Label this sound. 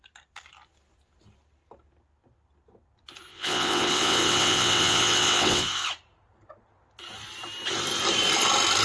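cordless drill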